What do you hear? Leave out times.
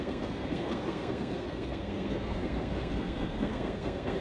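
Freight cars rolling by close, a steady loud rumble with the clickety-clack of wheels over rail joints.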